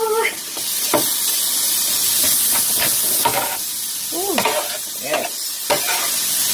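Shaved steak, mushrooms and green peppers sizzling on a hot flat-top griddle while metal spatulas chop, scrape and toss them, with several sharp clacks of the spatula edges striking the griddle.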